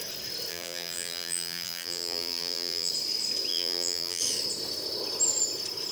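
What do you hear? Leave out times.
Insects trilling steadily on one high pitch, with a few light clicks and handling noises.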